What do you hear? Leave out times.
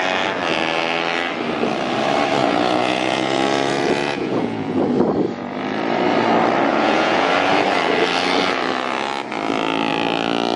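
Small road-race motorcycle engine revving hard and easing off again and again as the bike laps the circuit, its pitch climbing and falling over and over.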